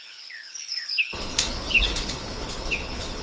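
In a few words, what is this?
bird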